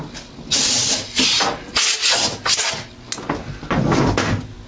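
Four short hissing bursts, about half a second each, in the first three seconds, followed by a few light clicks and knocks.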